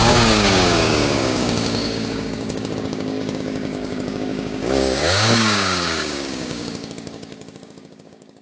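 Chainsaw engine winding down from a high rev soon after the start and idling. About four and a half seconds in it is blipped up and back down, then fades out.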